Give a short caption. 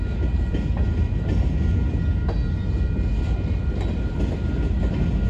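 Covered hopper cars of a Union Pacific freight train rolling past close by: a loud, steady rumble of wheels on rail with some clickety-clack, and thin steady high tones above it.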